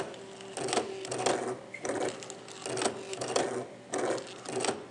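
Stepper motors of a Rubik's Cube solving robot turning the cube's faces in quick successive moves: a short buzz about every two-thirds of a second, about nine in all, with a steady low hum between moves.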